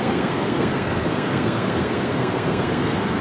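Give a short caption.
Steady rushing, hiss-like noise of running water, like a nearby stream or small waterfall.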